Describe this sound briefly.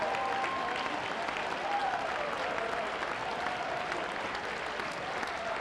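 A large convention-hall audience applauding steadily, with scattered voices and shouts over the clapping.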